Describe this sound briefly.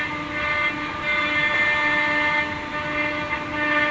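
CNC router's HSD spindle (9.6 kW, air-cooled) whining at one steady pitch while its cutter routes shapes out of a board sheet, with a steady rush of cutting and dust extraction underneath. It grows slightly louder at moments as the cut goes on.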